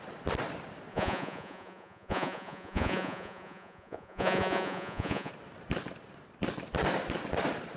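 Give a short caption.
Weco Black Ice 47-shot, 500-gram firework cake firing.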